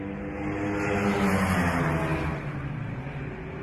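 A racing motorcycle engine passes by at speed. It grows louder to a peak about one and a half seconds in, then its pitch drops as it goes past and fades.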